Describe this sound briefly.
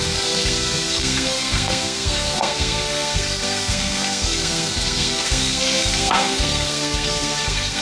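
Chicken breasts frying in olive oil in a pan, a steady sizzle, with several sharp knocks of a knife on a wooden cutting board as corn kernels are cut from the cob.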